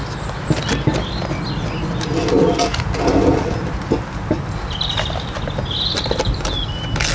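Scattered knocks and rustling from handling a bitumen post wrap and a gas bottle, with a small bird chirping between about five and six and a half seconds in, over a steady low rumble.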